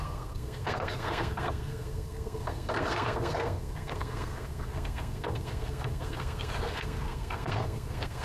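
Scraping, rubbing and knocking of a heater core being worked loose inside an old fiberglass heater box, in a few separate bouts with the loudest just after 3 seconds. A faint steady hum runs underneath.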